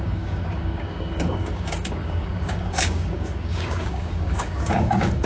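Scattered small clicks and metal rattles as wing nuts are spun off by hand and the sheet-metal cover of an Ag Leader grain moisture sensor on a combine is worked loose, over a steady low hum. The sharpest click comes about three seconds in, with a few heavier handling knocks near the end.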